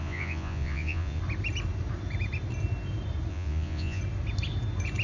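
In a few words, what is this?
duckling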